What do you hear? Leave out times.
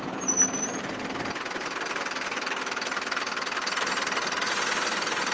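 A single-deck bus's diesel engine running as the bus pulls past close by.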